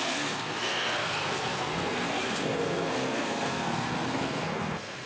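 Enduro dirt bike engines revving hard under load as the bikes climb a sandy hill one after another, the pitch rising and falling with the throttle. The sound drops off briefly near the end.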